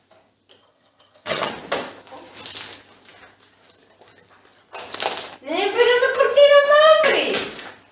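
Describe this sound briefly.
A long cardboard curtain-rod box being opened and unpacked on a table: scattered knocks, thunks and rustles with quiet gaps between them.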